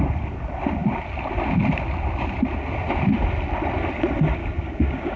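Water splashing and sloshing as swimmers kick and paddle, with a splash every second or so.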